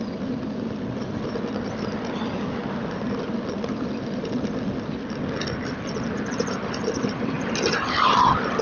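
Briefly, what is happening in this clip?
Steady wind and road noise on the microphone of a phone riding on a moving bicycle, played at double speed.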